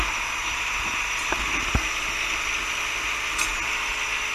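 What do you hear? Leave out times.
John Deere 1023E compact tractor's three-cylinder diesel engine idling steadily.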